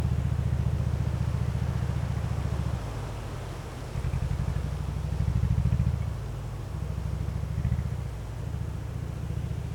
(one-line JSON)
{"title": "Lithuania, near Utena, from under the hay", "date": "2012-10-05 15:10:00", "description": "it's going to drizzle and I hid a recorder under a pile of hay..tractor working in the distance...", "latitude": "55.55", "longitude": "25.56", "altitude": "101", "timezone": "Europe/Vilnius"}